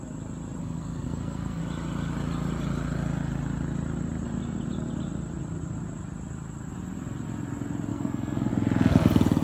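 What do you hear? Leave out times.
Motor vehicles passing on the road.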